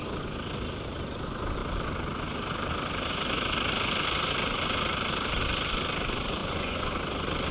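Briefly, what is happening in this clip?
Engine of a 35%-scale radio-controlled Yak aerobatic plane running at low throttle as the plane rolls and taxis along the runway after landing, heard from a distance.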